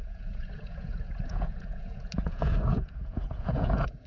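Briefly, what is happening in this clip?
Muffled water sloshing and bubbling around a chest-mounted action camera in its waterproof housing during snorkeling, in irregular surges over a constant low rumble.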